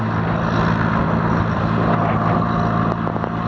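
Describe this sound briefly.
Fendt 415 Vario tractor's diesel engine running steadily under load while pulling a four-furrow plough through the soil.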